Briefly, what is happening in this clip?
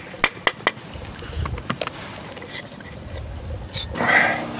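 A quick run of six sharp knocks.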